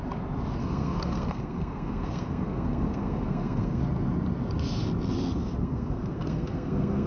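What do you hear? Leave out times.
Car driving on a winding road, heard from inside the cabin.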